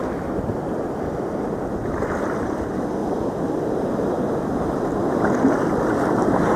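Foamy whitewater from broken surf hissing and washing around a sea kayak's hull as it is paddled out through the waves, growing a little louder toward the end.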